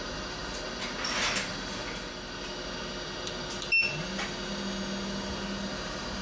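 A hot-air rework station beeps once, then its fan spins up, its hum rising briefly in pitch and then holding steady. A short hiss comes about a second in.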